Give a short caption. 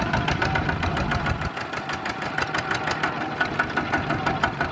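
Several two-wheel walking tractors' single-cylinder diesel engines chugging steadily as they pull trailers loaded with rice sacks past.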